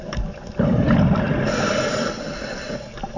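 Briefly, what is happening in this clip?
Scuba diver breathing through a regulator underwater.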